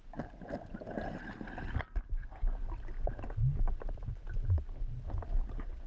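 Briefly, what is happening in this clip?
Underwater sound through a camera's waterproof housing: low, uneven rumbling and surging of water as a spearfisher swims, with scattered sharp clicks.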